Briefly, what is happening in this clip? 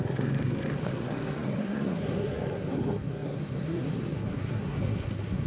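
Rusi 200 motorcycle engine running under way, its pitch rising and falling as the bike speeds up and slows in traffic, with wind and road noise.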